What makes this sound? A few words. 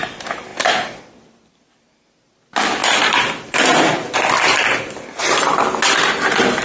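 plastic toys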